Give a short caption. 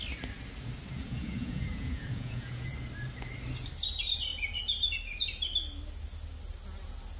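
Songbirds singing.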